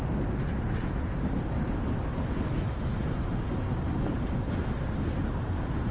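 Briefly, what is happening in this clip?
Car driving on a road: a steady low rumble of tyres and road noise with some wind. Several brief rushes of sound go by.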